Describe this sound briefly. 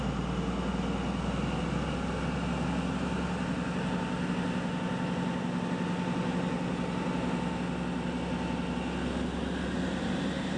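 Class 43 HST power car with a Paxman VP185 diesel engine.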